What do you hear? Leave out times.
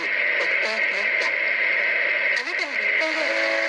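Japanese Highway Radio traffic broadcast received on 1620 kHz AM: an announcer's voice in short phrases under steady static and hiss.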